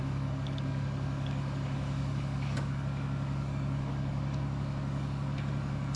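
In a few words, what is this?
truck engine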